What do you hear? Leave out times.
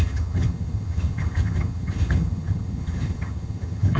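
Small plastic clicks and rubbing as a new rubber purge bulb is pressed and worked into the plastic housing of a Husqvarna 455 Rancher chainsaw.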